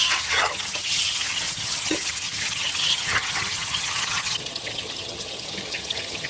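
Mackerel slices shallow-frying in sesame oil on a large flat griddle: steady loud sizzling with scattered pops and clicks, dropping to a quieter sizzle about four and a half seconds in.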